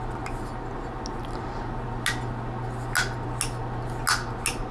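Zippo lighter with a butane insert being handled: about seven sharp metallic clicks, irregularly spaced, starting about two seconds in.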